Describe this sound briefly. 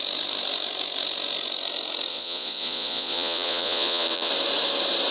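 Mahindra tractor's diesel engine running hard and steady under heavy load, dragging a trolley of wet sand up out of the pit with its front wheels lifting.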